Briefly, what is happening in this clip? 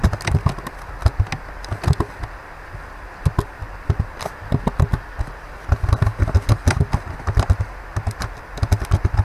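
Typing on a computer keyboard: a fast, irregular run of key clicks, with brief lulls between bursts.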